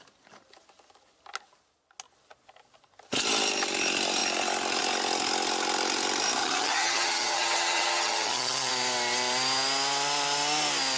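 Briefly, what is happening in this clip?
Stihl MS 291 two-stroke chainsaw cutting through a log at full throttle, its engine pitch sagging and recovering under load.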